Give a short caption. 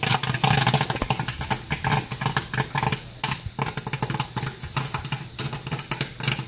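Commercial popcorn machine's 8-ounce kettle popping corn: a dense, irregular crackle of kernels popping, with popped corn clattering out of the kettle, over the steady hum of the machine's motor.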